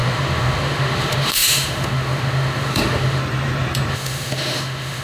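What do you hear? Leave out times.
Dishes and utensils handled in a kitchen.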